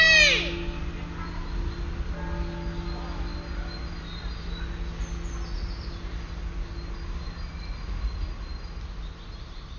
cologne stadtgarten, kinderspielplatz platz - cologne, stadtgarten, kinderspielplatz platz 2
klang raum garten - field recordings